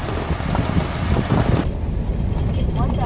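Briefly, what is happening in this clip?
Turbo Cummins diesel pickup driving on a gravel road, heard from inside the cab: a steady low engine and road rumble.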